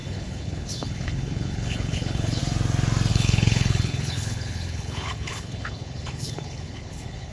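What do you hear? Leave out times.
Street traffic: a motor vehicle passes by.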